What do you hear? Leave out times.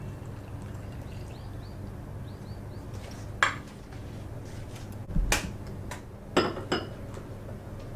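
Dishes and cutlery clinking: a handful of separate sharp clinks and knocks of plates, bowls and spoons, over a faint steady low hum.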